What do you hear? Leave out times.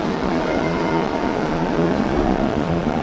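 A steady mechanical drone: a constant low hum with a noise bed, like a running engine or large machine, holding level throughout.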